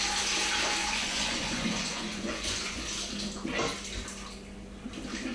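Hot cooking water and boiled chicken poured from a pot into a colander in a stainless-steel sink, splashing and draining away, loudest at first and tapering off, with a single knock a little under four seconds in.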